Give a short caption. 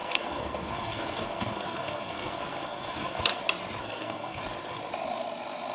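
Electric hand mixer running steadily, its wire beaters whipping vegetable cream in a plastic bowl.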